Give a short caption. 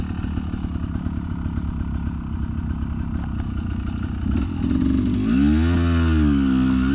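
Dirt bike engine heard from the rider's own bike, revving up and dropping back in repeated bursts as it climbs over rocks, with clatter from the bike jolting over the rocky ground.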